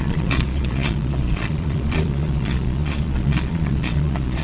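Close mouth sounds of chewing a spoonful of acai bowl: small, irregular wet clicks and crunches several times a second.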